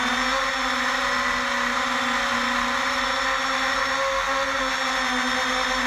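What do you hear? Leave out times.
Brushless motors (MultiStar 2150 Kv) spinning Gemfan 5-inch props on a 250-size FPV quadcopter in flight, heard from a GoPro mounted on the craft.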